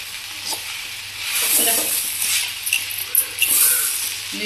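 Moringa leaf (murungai keerai) stir-fry being stirred with a steel spoon in a wide metal pan on the heat: a rustling sizzle as the leaves are turned over, with a few short ticks of the spoon against the pan.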